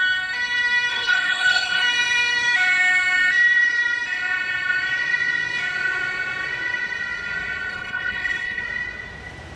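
German two-tone emergency siren (Martinshorn) on a fire department animal-rescue van, sounding continuously, with the high and low notes alternating about every three quarters of a second. It is loud at first, then the alternation blurs and the siren fades toward the end as the van drives away.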